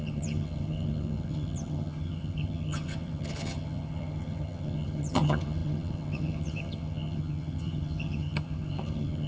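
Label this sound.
birds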